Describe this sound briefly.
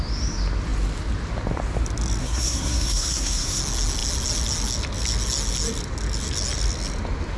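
Outdoor background noise: a steady low rumble.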